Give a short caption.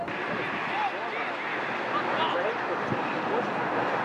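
Football players and coaches shouting on the pitch, several voices overlapping in a jumble.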